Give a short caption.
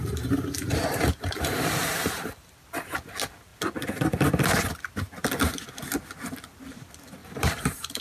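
Box cutter slicing along the taped seams of a cardboard shipping box, in short irregular scraping strokes with sharp clicks and knocks.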